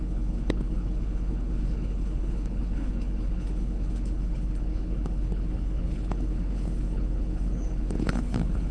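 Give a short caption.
Steady engine hum and low rumble of a MAZ-203 city bus, heard inside the passenger cabin.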